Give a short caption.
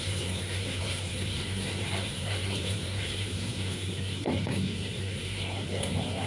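Minced garlic and chilli sizzling in oil in a non-stick wok, stirred with a spatula, with a few sharp clicks of the spatula against the pan.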